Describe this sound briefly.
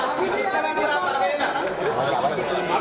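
Overlapping chatter of many voices talking and calling out at once, the crowd of press photographers around a posing couple in a large indoor hall.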